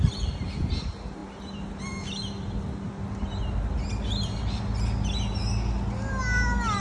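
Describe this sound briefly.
Outdoor birdsong: many small birds chirping.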